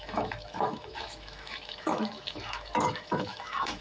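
Slotted metal spatula scraping and stirring dried red chillies, coriander seeds and cumin around a metal kadai in irregular strokes, about one every half second to a second. The spices are roasting in oil for a masala paste, with a light sizzle under the scrapes.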